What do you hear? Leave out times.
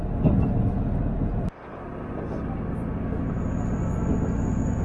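Small diesel passenger train running, heard from inside the carriage: a steady low rumble with irregular knocks and clatter from the wheels on the track.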